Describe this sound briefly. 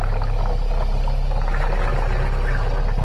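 Muffled underwater bubbling and rushing of air escaping from a diving helmet, heard through a camera's waterproof housing over a steady low hum.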